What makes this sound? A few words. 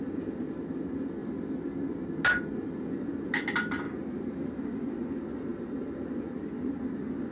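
hammer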